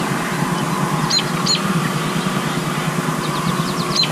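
A bird calling twice, each time two short high notes in quick succession, over a faint steady background hum.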